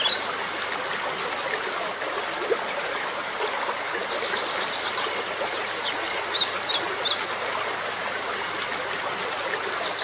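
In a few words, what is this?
water, bird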